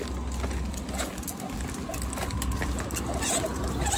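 Plastic push-along toddler tricycle rolling on a concrete footpath, its wheels and frame giving off a scatter of light clicks and rattles, over a steady low rumble of wind on the microphone.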